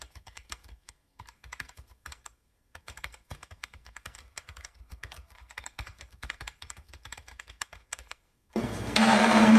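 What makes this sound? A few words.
printer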